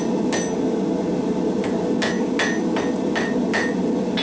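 Ball-peen hammer striking white-hot steel wire cable on an anvil, about nine ringing blows: two near the start, a pause of about a second, then a quick even run. The blows are forge-welding the twisted cable strands into solid steel. A steady rush from the forge runs underneath.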